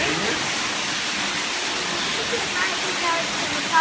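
Steady rushing hiss of background ambience, with faint snatches of people talking in the second half.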